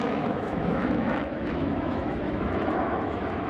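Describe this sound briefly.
Royal Danish Air Force F-16AM Fighting Falcon's Pratt & Whitney F100 turbofan running at high power as the jet manoeuvres overhead: a loud, continuous jet roar.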